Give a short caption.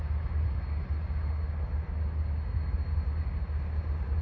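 BNSF diesel-electric locomotives' engines running, a steady low rumble, with a faint steady high-pitched whine above it.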